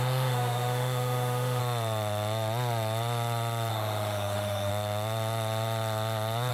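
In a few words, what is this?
chainsaw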